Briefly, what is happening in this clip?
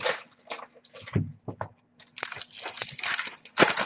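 Trading card packs and boxes being torn open by hand: wrappers crinkling and tearing in irregular bursts, with short pauses.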